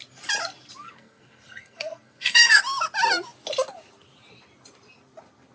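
A toddler's high-pitched squealing vocal sounds, without words, in a cluster about two and a half seconds in, with a few short clicks of large plastic building blocks.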